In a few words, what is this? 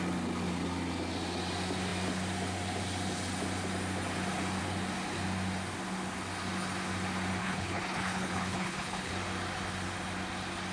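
diesel train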